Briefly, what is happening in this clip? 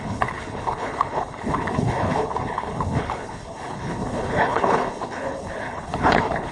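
Footsteps and gear rustle of airsoft players moving over gravel and onto a concrete floor, irregular scuffs and clicks.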